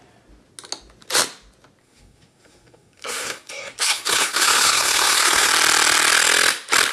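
Makita cordless drill driving a wood screw into a pre-drilled oak block. A few short starts, then a steady run of about two seconds, then two brief bursts near the end that seat the screw flush. A few light knocks from handling the wood come first.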